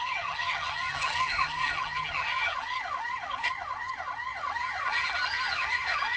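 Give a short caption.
Ambulance siren in a fast yelp.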